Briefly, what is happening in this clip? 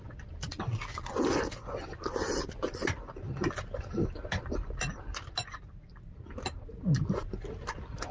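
Close-up eating sounds: lomi noodle soup slurped and chewed.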